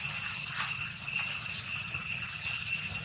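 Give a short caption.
Steady, high-pitched insect drone, one unbroken tone with overtones, over a low rumble.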